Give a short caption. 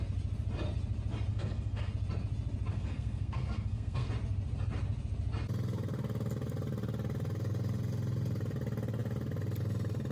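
A steady low mechanical hum with voices in the background.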